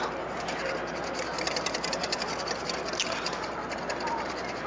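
Wire whisk beating hollandaise in a stainless bowl set over a pot, its tines ticking rapidly against the metal, with one sharper clink about three seconds in.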